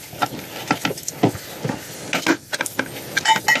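Scattered light clicks and clinks of a plastic auto-siphon and its tubing being handled and set down into a large glass jar, plastic tapping on glass, about nine small taps at uneven intervals.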